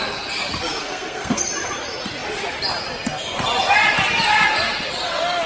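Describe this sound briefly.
Voices of players and spectators calling out over a basketball bouncing on a hardwood court, with many short knocks, all echoing in a large gym.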